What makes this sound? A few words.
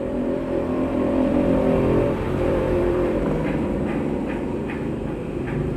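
traffic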